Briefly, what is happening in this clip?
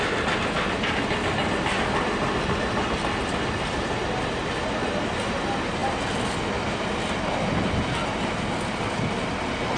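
Container flat wagons of a long intermodal freight train rolling steadily past, a continuous rumble and clatter of wheels on the rails.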